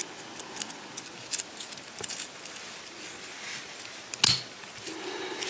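Small metal parts of an ABUS dial combination padlock being fitted by hand into its body: faint light clicks and scrapes, with one sharp metallic click about four seconds in.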